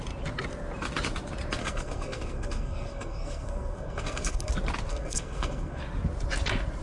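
Footsteps on the wooden planks of a rope suspension bridge, with irregular creaks and knocks from the boards. The sharpest knock comes about six and a half seconds in.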